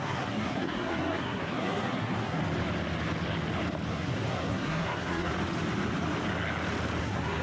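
Formation of three piston-engined warbirds flying past: a Spitfire and a P-51 Mustang with Merlin V12s and a Grumman F8F Bearcat with its big Pratt & Whitney R-2800 radial. Their engines and propellers make a steady combined drone that holds even throughout.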